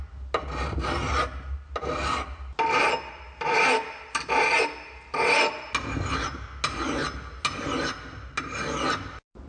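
Hand file rasping over a steel axe head in repeated push strokes, about two a second, with a faint metallic ring, as the bit is filed toward an edge. The filing stops abruptly just before the end.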